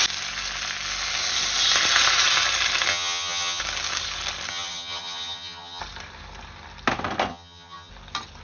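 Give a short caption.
Spinach and chopped garlic stir-frying in hot oil in a steel wok.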